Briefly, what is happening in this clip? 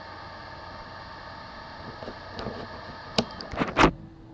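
Hard drive with a bad motor IC, giving a steady whine made of several tones.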